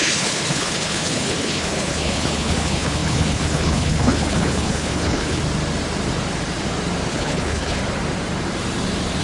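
Steady rushing noise with a low hum underneath, and a single short tick about three and a half seconds in.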